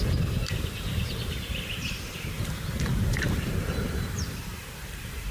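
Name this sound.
outdoor ambience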